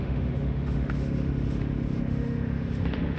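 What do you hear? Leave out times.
Vehicle engine running at a low, steady rumble.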